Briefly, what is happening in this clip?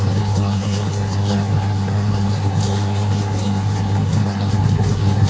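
Hot air rework gun blowing steadily with a constant low hum, heating a mobile phone's power IC to solder it onto the board.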